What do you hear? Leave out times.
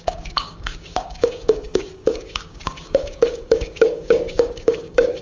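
Close-up mouth pops made with the hands cupped at the lips.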